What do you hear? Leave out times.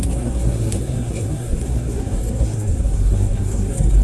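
Toyota Hilux engine running under load as the truck crawls along a rough dirt track, heard close from a camera mounted on the front of the truck. The engine note shifts a few times, with occasional knocks over the bumps.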